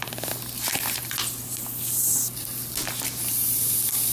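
Foil-laminate ration pouch being torn open by hand, crackling and tearing. About three and a half seconds in, a steady hiss begins as air passes through the torn opening of the sealed pouch.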